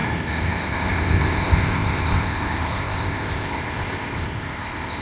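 Steady low rumble of an idling engine, with the energy concentrated in the lowest notes.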